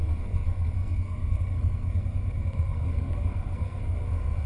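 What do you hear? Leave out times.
Jeep Wrangler engine revving up and down as it drives through soft dune sand, under a heavy low wind rumble on a hood-mounted microphone.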